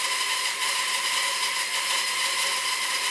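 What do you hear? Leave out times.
Bandsaw running and cutting through a bark-covered log: a steady whine with the rasp of the blade in the wood.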